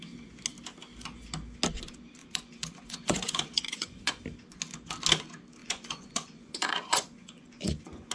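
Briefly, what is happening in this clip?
Irregular light clicks and taps of a single-prong transfer tool and metal latch needles on a knitting machine's needle bed, as stitches are lifted and moved one by one to cross cables. A faint steady hum sits underneath.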